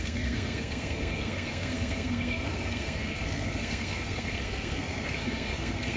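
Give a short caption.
Petrol-engine abrasive rail saw running at full speed, its disc grinding through a steel rail: a steady engine note under a shrill grinding whine.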